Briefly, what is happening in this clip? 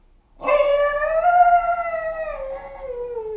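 A German Spitz howling: three long howls, each dropping in pitch as it trails off.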